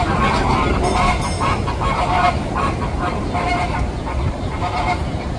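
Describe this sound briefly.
A flock of American flamingos honking, many short goose-like calls overlapping and repeating throughout.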